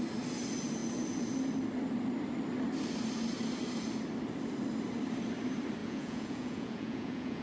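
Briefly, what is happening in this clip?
An SNCB electric multiple unit rumbles along an underground platform, loud and steady, with wheel squeal rising over it several times.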